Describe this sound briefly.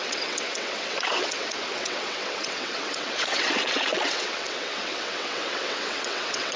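Steady rush of creek water flowing.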